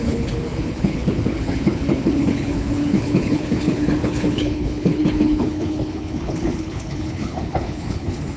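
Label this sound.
subway train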